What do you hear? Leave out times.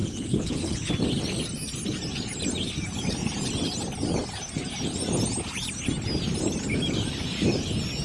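A huge flock of blackbirds calling all at once: a dense, unbroken chatter of squeaks and chirps over a low rushing noise that swells and fades.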